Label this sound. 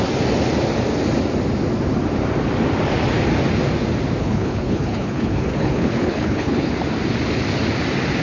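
ocean waves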